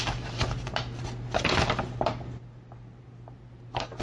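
A printed paper instruction sheet being handled and turned over, rustling and crackling in short crisp bursts through the first two seconds or so and again near the end, with a quieter stretch between.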